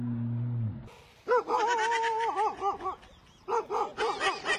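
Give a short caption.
A dog yelping and barking in quick, wavering cries, in two runs.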